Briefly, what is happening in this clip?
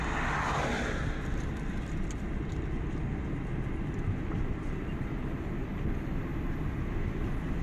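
Steady low rumble of a car's road and engine noise heard from inside the car while driving.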